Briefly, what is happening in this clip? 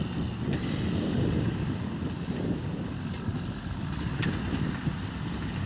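New Holland TM165 tractor's six-cylinder diesel running steadily under load, pulling a twin-row sugar beet harvester, with a few sharp knocks from the working machinery.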